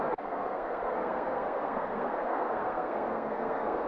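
Steady roar of a large football stadium crowd heard through an old television broadcast, with a brief drop-out about a third of a second in.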